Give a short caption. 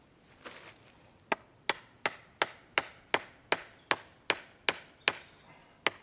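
Hatchet head knocking on the top of a wooden stake again and again, driving it into the soft ground.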